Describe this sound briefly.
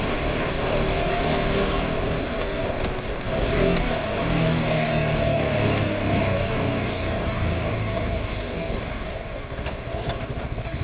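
Motorcycle engine running under way, holding a steady note for most of the stretch.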